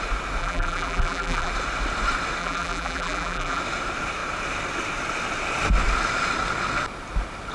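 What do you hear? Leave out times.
Whitewater rapids rushing around an inflatable raft.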